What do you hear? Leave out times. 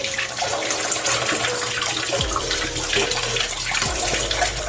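Water running from a tap into a stainless steel sink while leafy greens are rinsed under the stream by hand.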